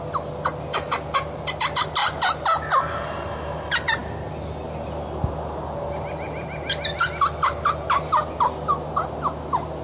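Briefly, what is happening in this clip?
Turkey yelping and cutting: three runs of quick, sharp notes.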